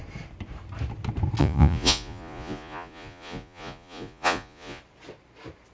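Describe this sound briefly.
Plugging-in knocks and clicks as the fire alarm control panel's power cord is pushed into the wall outlet.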